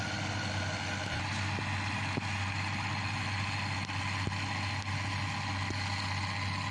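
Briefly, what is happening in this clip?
Bizon ZO56 combine harvester's six-cylinder diesel engine running steadily while the combine harvests.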